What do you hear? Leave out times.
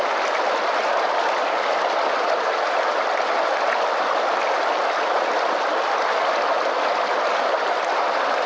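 Fast, shallow mountain stream rushing over rocks: a steady, unbroken rush of water.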